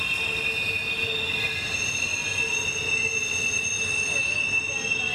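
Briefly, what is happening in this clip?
Steel wheels of a double-stack container train's well cars squealing against the rail as the train rolls through a sharp curve, over a steady low rumble.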